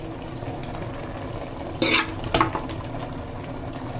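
A metal ladle stirring meat into a pot of simmering soup in an aluminium pot, with a few sharp scraping knocks against the pot about two seconds in, over the steady sizzle of the cooking pot.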